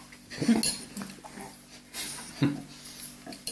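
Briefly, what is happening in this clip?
Metal fork clinking and scraping on a plate as diced zucchini is scooped up, in a few sharp clinks.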